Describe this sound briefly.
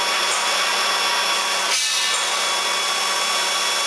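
Steady machinery noise of a steel pipe painting line: a constant loud hiss with a steady hum running through it, and a few faint knocks.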